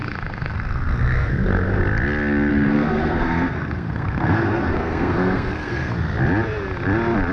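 Yamaha YZ250F's 250 cc four-stroke single-cylinder engine revving up and dropping off as the rider works the throttle and gears on a motocross track. There is one longer climb in the first half, then several quick rises and falls, over wind rush on the helmet-mounted microphone.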